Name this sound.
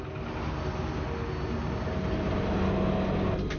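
boat engine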